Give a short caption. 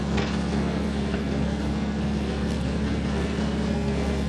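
A fishing boat's engine running with a steady low hum under a constant wash of noise.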